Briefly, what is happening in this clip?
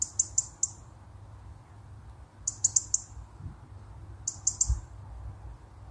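A robin calling.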